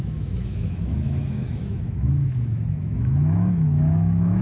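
Off-road race vehicle engine revving, its pitch rising and falling, getting louder about three seconds in.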